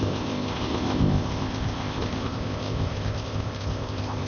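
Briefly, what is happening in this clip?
Restaurant kitchen background: a loud, steady roar with a low hum.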